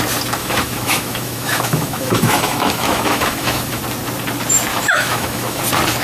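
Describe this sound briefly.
Samoyed puppies scrambling and playing.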